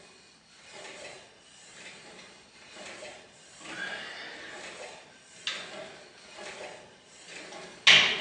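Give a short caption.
Plate-loaded cable pulley with a rope attachment worked through triceps pushdown reps.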